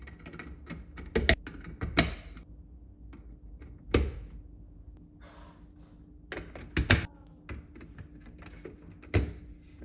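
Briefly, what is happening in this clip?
Hard plastic marble-run pieces being handled and snapped into place.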